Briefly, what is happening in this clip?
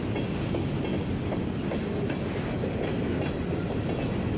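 Freight train cars rolling past close by: steady wheel-on-rail rumble and clickety-clack of the trucks over the rail joints.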